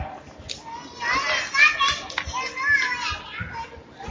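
Children's voices calling out and chattering, high-pitched, from about a second in until shortly before the end.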